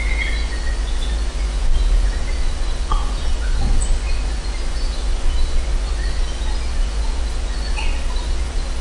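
Steady low electrical hum and background noise picked up by the microphone between spoken lines, with a few faint, scattered chirps.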